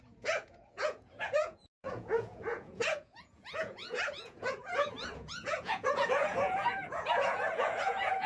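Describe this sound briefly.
A litter of young puppies squealing, yelping and whimpering all at once, many thin high cries overlapping, as the hungry pups crowd a food bowl.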